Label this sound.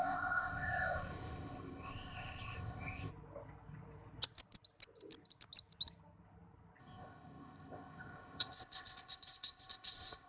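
sunbird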